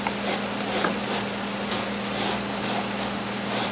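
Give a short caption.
Pencil drawing on sketchbook paper: a run of short, irregular scratchy strokes.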